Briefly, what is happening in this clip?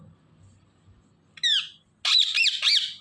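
Indian ringneck parakeets calling.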